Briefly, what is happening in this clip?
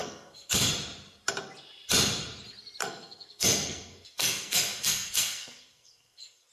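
Hammer blows on a steel punch, driving the rusted hinge pin out of a cast iron waffle iron.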